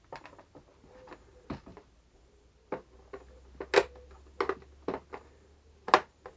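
Clicks and knocks of hard plastic and metal being handled, as a perspex panel is fitted into an aluminium camera case, with two sharp, louder clacks about three and a half and five and a half seconds in.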